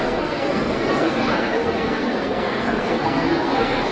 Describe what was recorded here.
France, Couternon, Municipal hall, Waiting, kindergarten show, children, crowd, Binaural, Fostex FR-2LE, MS-TFB-2 microphones